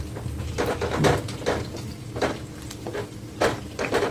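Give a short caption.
Crushed garlic sizzling steadily in hot mustard oil in a metal kadai, frying until its raw moisture cooks off. A wooden spatula scrapes and knocks against the pan at irregular moments as it is stirred, and these knocks are the loudest sounds.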